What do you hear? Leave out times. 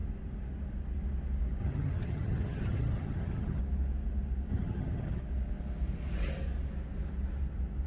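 Steady low road and engine rumble heard inside a moving car's cabin.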